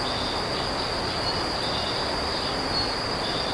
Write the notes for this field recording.
early morning, Bird cry, Stream sound, Entrance in mountain farm